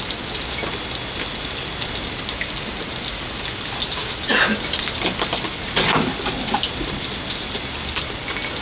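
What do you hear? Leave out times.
Pet rats eating peas and fishing them from a shallow water bowl: a patter of small clicks throughout.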